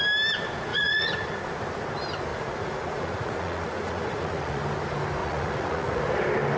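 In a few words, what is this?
bird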